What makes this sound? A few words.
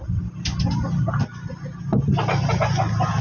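engine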